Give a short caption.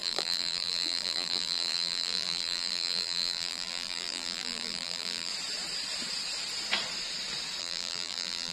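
Night insects chirring steadily in a high-pitched chorus.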